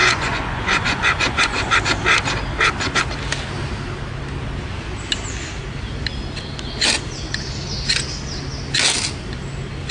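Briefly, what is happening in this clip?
Ferro rod from a Wolfgangs Ambulo kit struck with the spine of a knife.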